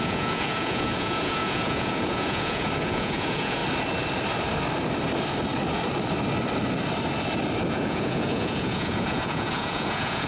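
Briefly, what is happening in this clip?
Airbus A319 airliner's twin turbofan jet engines running at taxi power as the aircraft taxis past: a steady rushing noise with a faint steady whine.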